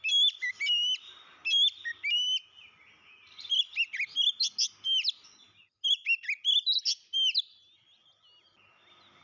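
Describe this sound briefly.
Oriental magpie-robin singing in full voice.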